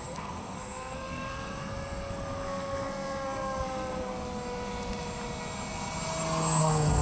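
Radio-controlled model airplane flying overhead, its motor and propeller giving a steady whine that drifts slowly up and down in pitch. Near the end, loud rumbling noise hits the microphone.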